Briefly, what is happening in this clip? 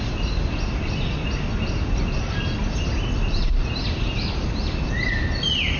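Forest ambience: birds calling now and then with short falling whistles, over a steady high insect drone.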